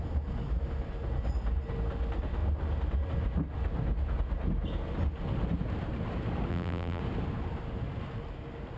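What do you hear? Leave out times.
Log flume boat running along its water channel: a steady low rumble with scattered clacks and knocks from the hull and track.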